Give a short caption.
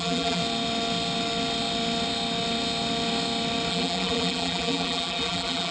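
Turbocharger-based homemade gas turbine with a nylon reduction gear running steadily at speed: a high whine of several steady tones over a dense rushing noise.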